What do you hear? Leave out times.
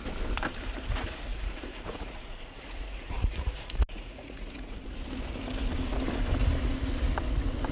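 Mountain bike riding over a dirt trail: wind rush on the camera microphone and tyre and drivetrain noise that swells and fades with speed.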